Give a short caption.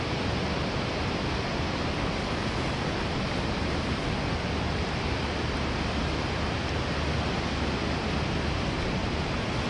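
Ocean surf breaking and washing up a sandy beach, a steady rushing noise with no let-up.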